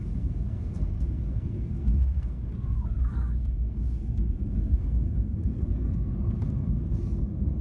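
Cabin noise of a Boeing 737 on its landing rollout: a loud, steady low rumble of the engines and the wheels running along the runway.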